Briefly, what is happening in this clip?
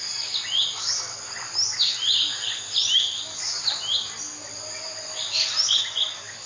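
Bird chirps repeating throughout, short calls coming in clusters, over a steady, high insect drone.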